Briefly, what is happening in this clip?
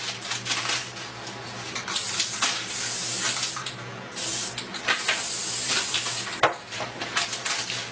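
Clattering and scraping of small hard objects: many clicks and taps with hissy scrapes, and a few sharper knocks, over a steady low hum.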